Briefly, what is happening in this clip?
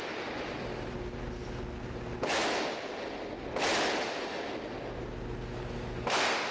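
Handgun shots echoing off the concrete of an indoor range.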